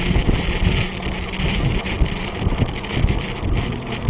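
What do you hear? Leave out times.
Bicycle ride heard from a bike-mounted camera: wind buffeting the microphone over the rumble and rattle of the tyres and frame, with many small knocks from bumps.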